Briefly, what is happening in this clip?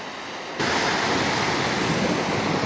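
Sea surf breaking on a sandy beach, with wind on the microphone.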